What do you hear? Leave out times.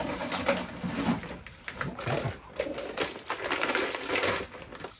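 Clear plastic bag crinkling while small glass bottles and corks are shaken and handled inside it, with light clinks of glass.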